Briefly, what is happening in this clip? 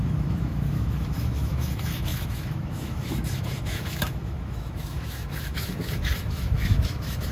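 A knife blade scraping the scales off a large rohu fish in repeated rasping strokes, over a steady low background rumble.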